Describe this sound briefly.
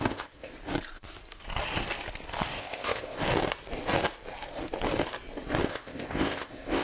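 A person chewing mouthfuls of shaved buckwheat ice, a dense, unbroken run of crisp crunches and crackles picked up close to the mouth by a lapel microphone.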